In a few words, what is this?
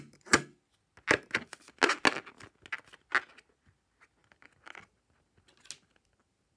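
balloon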